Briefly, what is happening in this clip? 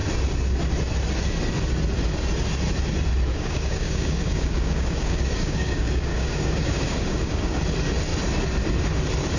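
Freight train cars rolling past close by.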